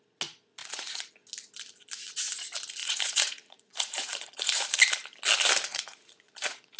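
Trading-card pack wrapper being torn open and handled: a run of rustling, tearing bursts with sharp clicks, loudest a little past the middle.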